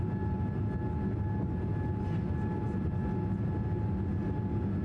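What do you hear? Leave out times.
Cabin noise of a Boeing 787-8 climbing out after takeoff: a steady roar from its GEnx turbofan engines and the airflow over the fuselage, with an unchanging high whine on top.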